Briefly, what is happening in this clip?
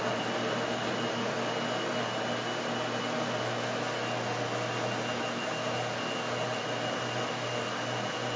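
Countertop blender running steadily, puréeing cooked pineapple with cinnamon water, with a thin high whine over the motor.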